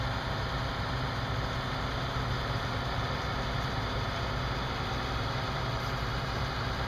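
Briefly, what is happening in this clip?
Heavy diesel equipment engine idling steadily, with a low, even hum that holds the same pitch throughout.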